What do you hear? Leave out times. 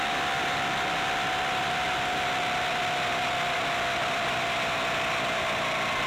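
Small two-stroke engine of a motorized bicycle running under way, buried in heavy wind noise on the microphone.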